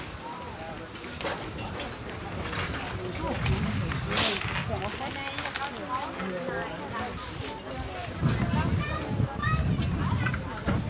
On the main street of the village during the annual city summer flee market in the early evening. The streets are closed for the traffic. The sounds of people packing their stands.
soundmap nrw - social ambiences and topographic field recordings
9 September 2012, ~18:00